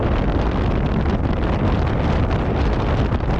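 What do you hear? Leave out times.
Steady wind buffeting the microphone aboard a DCB powerboat under way, with the boat's running noise on the water beneath it.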